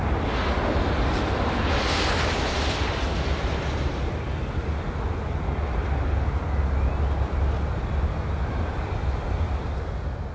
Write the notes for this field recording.
Tegel Airport, Berlin - wake vortex after airplane flyover. Recorded at the Western end of Tegel Airport - where the airplanes fly over landing. The interesting part starts at 00'50: after the flyover you can hear the sound of the wake vortex - or wing tip vortex - which is a trail of turbulent air following the airplane. The wake vortex creates a very subtle swish and rustle that pervades the whole area. It is not always so articulate and continuous as it was this time. [I used the Hi-MD-recorder Sony MZ-NH900 with external microphone Beyerdynamic MCE 82 with windshield and fur]